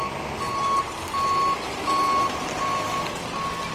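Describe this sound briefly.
Rear-loader garbage truck's diesel engine running.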